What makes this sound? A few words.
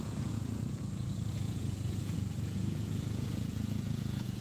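motorcycle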